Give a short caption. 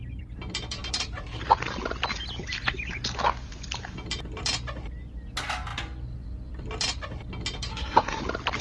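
Wet cement mortar being tipped and scraped out of a small plastic cup into square tube moulds: spells of wet clicking and scraping with short pauses between them, over a steady low hum.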